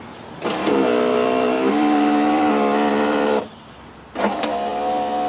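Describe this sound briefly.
Power window motor in a 1991 Oldsmobile Bravada door.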